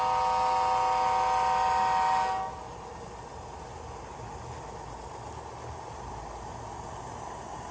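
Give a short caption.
The sound system of HO-scale Athearn Genesis Dash 9-44CW model diesel locomotives blowing a multi-chime air horn.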